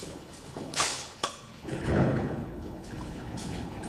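Doors in an apartment-block entrance: a door bangs shut about a second in, followed by a sharp click and then a short low rumble.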